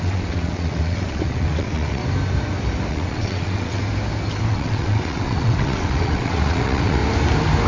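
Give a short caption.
Steady city road traffic: a continuous low rumble of car and bus engines and tyres from the surrounding streets.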